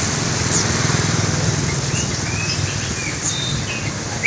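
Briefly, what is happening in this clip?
Songbirds chirping in short scattered notes.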